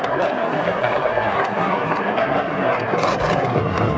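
Jet noise from a Eurofighter Typhoon's twin turbofan engines as it flies past, a steady, even noise with no breaks.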